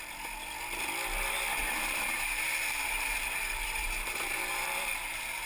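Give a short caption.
Yamaha IT200 two-stroke single-cylinder dirt bike engine revving up and down again and again under riding load, with a few sharp knocks along the way.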